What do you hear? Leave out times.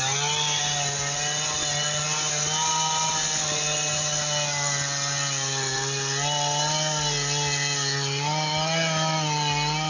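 Two-stroke petrol chainsaw sawing into wood.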